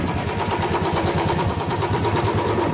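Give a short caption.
Royal Enfield single-cylinder motorcycle engine running at low speed as the bike rolls up slowly, a steady rapid beat of firing pulses.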